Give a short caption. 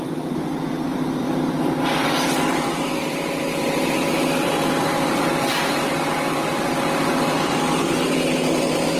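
JCB telehandler's diesel engine running steadily.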